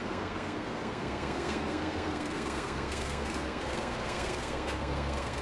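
Cabin noise on the upper deck of a Volvo B9TL double-decker bus under way. The rear-mounted six-cylinder diesel gives a steady low rumble that grows stronger about halfway through, over road noise and small rattles from the body.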